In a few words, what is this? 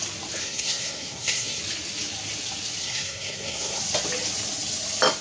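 water tap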